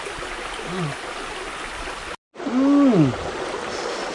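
Steady rush of a small forest stream, with a few short, falling murmured vocal sounds from a person. The sound cuts out completely for a moment about halfway through.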